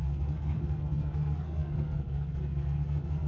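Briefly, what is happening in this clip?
Car engine heard from inside the cabin, running with a steady low rumble as the car rolls slowly along.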